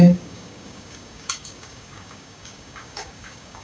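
A man's word ends, then a handful of faint, scattered clicks sound in a quiet room, the clearest about one and a half seconds in and again near three seconds.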